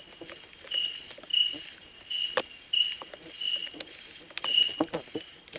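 Night insect chorus: a steady high trill with a shorter chirp repeating about every two-thirds of a second. Two sharp clicks stand out, one a little before halfway and one near the end.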